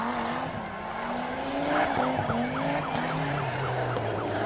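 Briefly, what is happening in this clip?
Audi Quattro Group 4 rally car's turbocharged five-cylinder engine revved hard and repeatedly.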